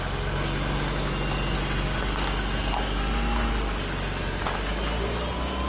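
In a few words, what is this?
van engine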